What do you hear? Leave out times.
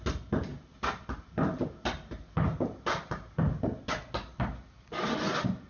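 Flat-footing percussive dance: hard-soled shoes tapping and stamping on a wooden dance board in quick, shifting rhythms. Mixed in are a few longer scuffing strokes.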